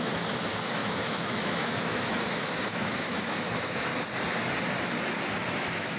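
Small forest waterfall, swollen with heavy rain, pouring into a pool: a steady rushing hiss of falling water.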